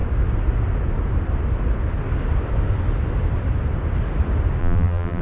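Steady outdoor rumble, heaviest in the deep bass, with no distinct events.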